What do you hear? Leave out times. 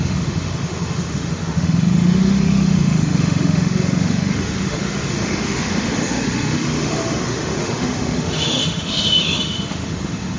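Indistinct background voices of people talking, with a steady low hum like a vehicle engine under them.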